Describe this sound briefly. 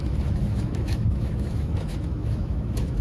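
Footsteps on asphalt pavement: a few light, uneven taps over a steady low rumble of wind and street noise.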